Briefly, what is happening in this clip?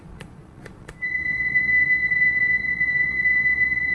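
Keypad buttons on a Satlink 6980 HD field meter clicking as they are pressed.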